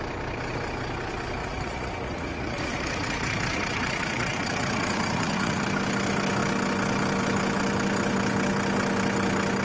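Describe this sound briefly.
Kalmar DCD150-12 container forklift's Volvo Penta diesel engine idling at about 600 rpm.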